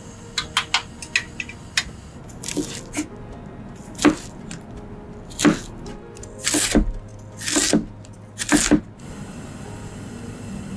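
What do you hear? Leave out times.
Kitchen knife slicing zucchini into matchsticks on a wooden cutting board.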